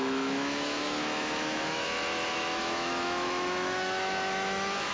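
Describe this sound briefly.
Modified Nissan SR20 2.0-litre four-cylinder engine with individual roller-barrel throttle bodies running on an engine dyno, heard close at its open intake trumpets.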